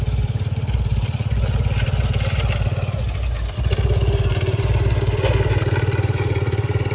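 A small engine running steadily with a fast, even pulse, its note shifting slightly about three and a half seconds in.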